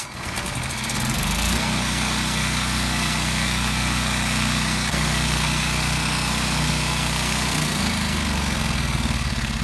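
Generac Guardian 8 kW standby generator's air-cooled engine running just after start-up, coming up to speed and settling into a steady run about one and a half seconds in, warming up to get the oil hot. It grows fainter near the end.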